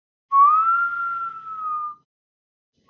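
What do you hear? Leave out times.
Two long, high wailing notes.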